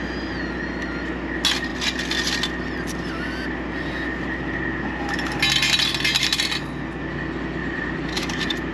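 Coins from a car-wash bill changer clattering into its steel coin cup in short bursts, about one and a half seconds in and again about five and a half seconds in, the second the loudest, then a brief clink near the end as a hand takes the coins out. A steady hum runs underneath.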